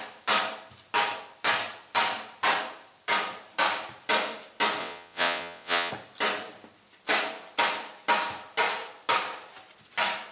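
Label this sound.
hammer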